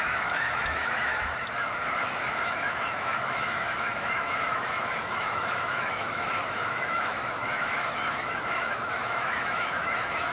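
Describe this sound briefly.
A large flock of snow geese calling: a dense, steady chorus of many overlapping honks.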